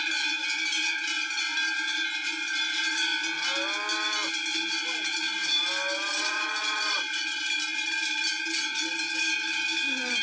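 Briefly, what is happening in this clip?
Many cowbells on a walking herd of cattle, ringing together in a dense, unbroken jangle. Cows moo a few times over it, in two groups.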